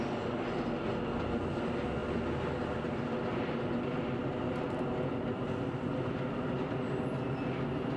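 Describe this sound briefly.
NYC subway train running around a curve on a steel elevated structure: a steady rumble of wheels on rails.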